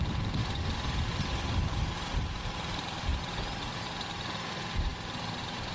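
A car engine idling steadily, with a rough, uneven low end.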